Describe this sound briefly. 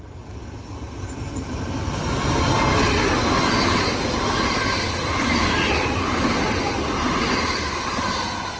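Queensland Rail electric suburban trains.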